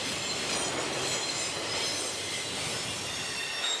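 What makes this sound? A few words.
freight train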